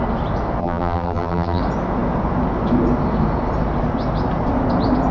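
A steady mechanical drone with a low hum, and a few short bird chirps over it.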